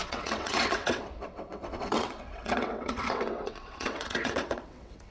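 Marbles rolling and clattering down a GraviTrax plastic marble run: a dense rattle of clicks with one sharp strike about two seconds in. It dies away near the end.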